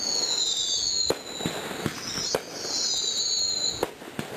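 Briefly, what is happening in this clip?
Aerial fireworks going off: a rapid run of bangs and crackling bursts.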